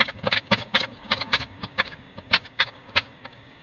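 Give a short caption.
Kitchen knife chopping broccoli on a wooden chopping board.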